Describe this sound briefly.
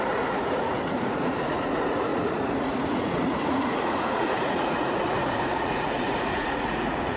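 Class 66 diesel locomotive passing at the head of a long freight train of covered wagons.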